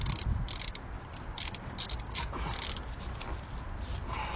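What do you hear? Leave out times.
Hand ratchet wrench clicking as it drives in a water pump bolt on an LT1 V8.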